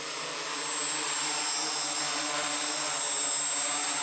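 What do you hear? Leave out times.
Electric multirotor's motors and propellers whirring in flight, the pitch wavering up and down as the motor speeds change.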